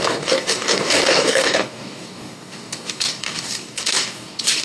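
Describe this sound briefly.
Plastic toy food pieces being handled and set down on a woven placemat: scattered clicks and taps, with a few longer stretches of scraping and rubbing.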